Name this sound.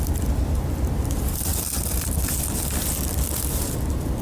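pine needles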